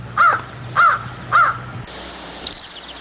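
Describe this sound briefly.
A howl dies away.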